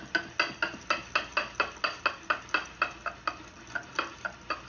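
A whisk clicking rapidly against the side of a glass mixing bowl, about four or five strokes a second, as cream is whisked into squash puree to thicken it. The strokes thin out near the end.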